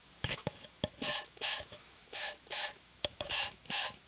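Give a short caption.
A small plastic pump spray bottle of water misting into a plastic cup.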